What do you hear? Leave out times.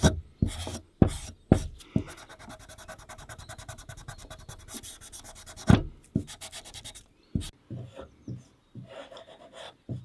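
Scouring pad scrubbed rapidly back and forth along the oiled steel blade of a pair of secateurs, a fast rasping rub, working resin and dirt off the blade.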